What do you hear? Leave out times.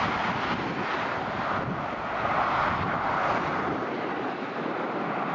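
Motorway traffic.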